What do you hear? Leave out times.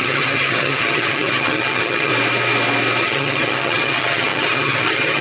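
Steady hiss and low hum, like a running fan or small motor, with a thin, constant high whine over it.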